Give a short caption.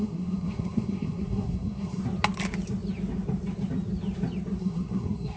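A steady low drone, like a motor running, with a few faint short clicks from hands opening an eggshell and peeling a banana with a knife.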